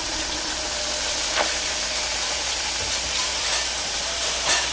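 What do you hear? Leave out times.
Noodles sizzling in a wok over a steady hiss, with a metal spatula and ladle scraping and clanking against the pan many times as the food is stir-fried.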